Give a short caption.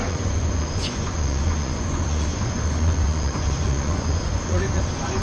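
Crickets chirring steadily at night, over a steady low hum.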